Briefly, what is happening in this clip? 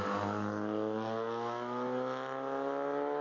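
Citroën C2 VTS rally car's four-cylinder engine under hard acceleration, its note climbing through each gear and dropping sharply at the upshifts.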